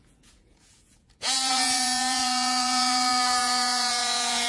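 Oscillating multi-tool switched on about one and a half seconds in, its plunge-cut blade cutting into a strip of wood clamped in a bench vise, running at one steady pitch.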